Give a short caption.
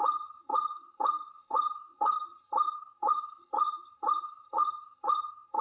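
White-breasted waterhen (ruak-ruak) calling.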